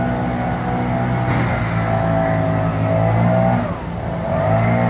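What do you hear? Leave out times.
An engine running steadily.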